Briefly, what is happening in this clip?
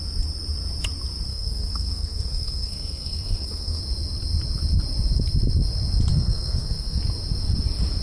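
Steady outdoor insect chorus: a continuous high buzz at two pitches.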